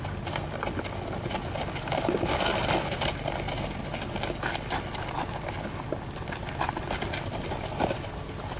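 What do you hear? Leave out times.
White-tailed deer stepping and stamping on packed snow: scattered hoof knocks and scuffs.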